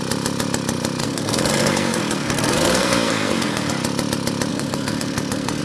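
1950 Stihl BL chainsaw's 125 cc two-stroke engine running, revved up and back down about one and a half to two and a half seconds in, then running steadily again. The seized carburettor slide valve has just been repaired, and it runs pretty good.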